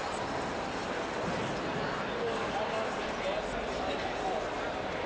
Markthalle Basel, Basel, Schweiz - alte Markthalle
Scenery in the alte Markthalle with its huge dome of 26 meters height which reflects with great echo all the noise produced by people eating & drinking, children playing and marquees preparing fresh food.
Zoom H6, MS Microphone
Basel, Switzerland, 10 February 2018